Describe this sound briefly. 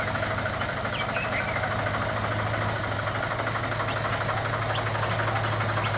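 A steady mechanical hum runs throughout.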